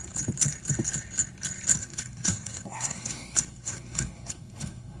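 Small metal parts on a seat-belt anchor bolt clicking and rattling lightly as a nut is spun on by hand, the eyelet, collar and washer jingling on the bolt; the irregular ticking stops near the end.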